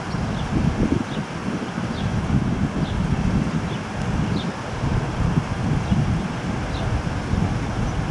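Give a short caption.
Wind buffeting the camera's microphone: an uneven, gusting low rumble that rises and falls throughout.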